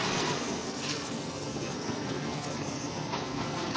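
Loud, steady running noise of forging machinery, with three sharp metal knocks: one at the start, one about a second in and one near the end, around the electric screw forging press as a red-hot workpiece is brought to its die.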